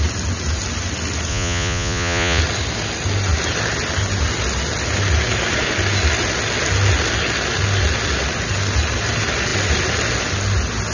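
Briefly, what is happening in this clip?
Water spraying from a garden hose onto plant leaves and soil: a steady hiss and patter like rain.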